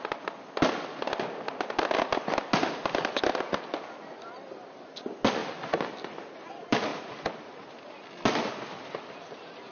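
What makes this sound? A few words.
fireworks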